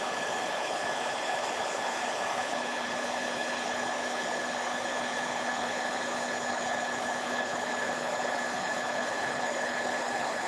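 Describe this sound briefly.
Ordinary handheld hair dryer switched off and spinning down.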